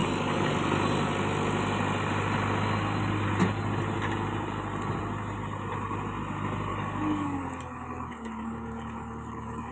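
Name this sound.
backhoe loader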